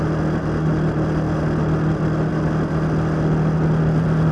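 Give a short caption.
Motorcycle engine running steadily while riding, with a continuous hum of engine and road noise.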